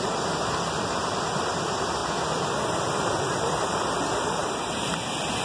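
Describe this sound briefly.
Steady rush of whitewater from a small creek cascading down a steep slope.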